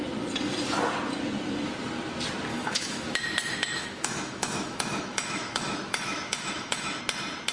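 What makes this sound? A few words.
hammer on anvil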